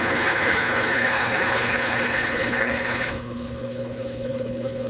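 CNC lathe running a drilling cycle: a twist drill cutting into the chamber end of a spinning rifle barrel blank under flood coolant, over the machine's steady hum. The cutting and coolant noise drops away about three seconds in, leaving only the hum.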